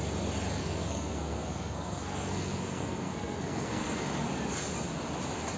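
Road traffic: a Hino LPG tanker truck's diesel engine running steadily as it drives along, with motorcycles around it. Its deep engine note is strongest in the first second.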